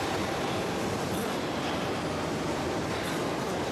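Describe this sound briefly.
Former Berlin U-Bahn D-type metro train coming in through the tunnel and running into an underground station platform. There is a steady rumble of wheels on rail.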